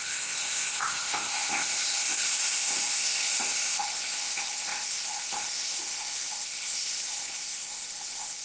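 Boiled red kidney beans sizzling in hot oil in a nonstick frying pan while being stirred with a spatula, a steady frying hiss with the spatula scraping and knocking against the pan now and then.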